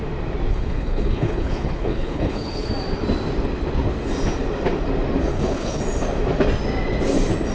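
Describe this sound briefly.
DEMU (diesel-electric multiple unit) passenger train running along the track, heard from on board: a steady running noise with wheels clicking and knocking over rail joints, and a few brief wheel squeals.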